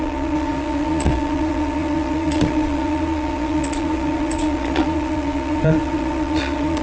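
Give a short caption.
Steady electrical hum with a handful of short, scattered clicks, mouse clicks while drawing in a paint program.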